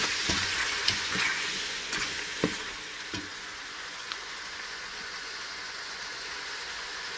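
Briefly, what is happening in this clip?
Cuttlefish pieces sizzling as they sauté in olive oil in a stainless steel pot.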